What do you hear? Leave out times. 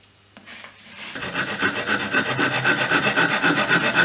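Scattered light knocks, taps and scrapes of wooden boards and hand tools being handled on a wooden workbench.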